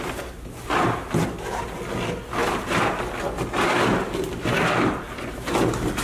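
Rubber floor mat of an EZGO RXV golf cart being pulled and peeled up off the floorboard, rubbing and scraping in a series of swishes roughly once a second.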